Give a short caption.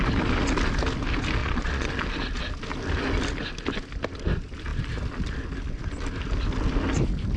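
Wind rumbling on the camera microphone while a mountain bike rolls fast over dirt and gravel, its tyres crunching and the bike clattering over bumps and rocks.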